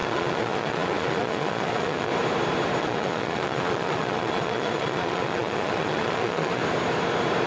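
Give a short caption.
Loud, steady machinery noise of a ship's engine room: a constant drone with a thin high whine over it that never changes.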